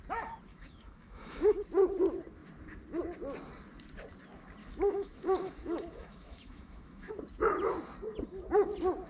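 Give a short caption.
Hunting dogs barking in clusters of short, repeated yelps, fainter than the hunter's voice. A few brief noises come between the bursts.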